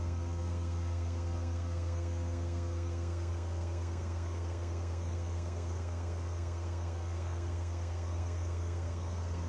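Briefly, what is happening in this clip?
Single-engine light aircraft's piston engine and propeller droning steadily, heard inside the cockpit in flight: a loud, deep, unbroken hum with a few steady tones and cabin hiss above it.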